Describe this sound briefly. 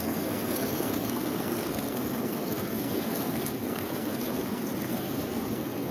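Fast river current running high, rushing steadily over and around the bank rocks.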